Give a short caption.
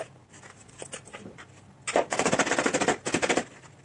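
Small rustles, taps and scrapes of hands handling a plant pot, roots and potting soil during repotting.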